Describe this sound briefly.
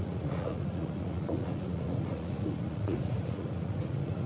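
A steady low rumble with a couple of sharp knocks.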